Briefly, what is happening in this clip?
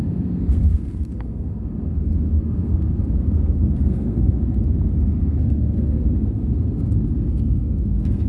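Cabin noise of an Airbus A320-family airliner landing.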